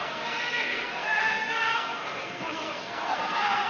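Football stadium ambience: a faint murmur of crowd voices and distant shouts from the pitch, with no single loud event.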